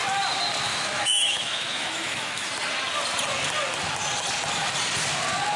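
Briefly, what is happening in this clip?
Busy, echoing indoor volleyball hall: many overlapping voices.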